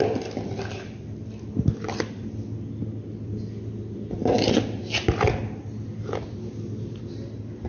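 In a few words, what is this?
spoon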